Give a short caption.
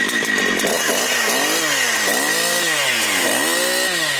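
A two-stroke chainsaw engine running at high revs.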